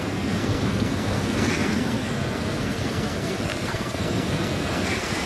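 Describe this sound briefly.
Heavy rain pouring in a storm, a steady noise with wind buffeting the phone's microphone.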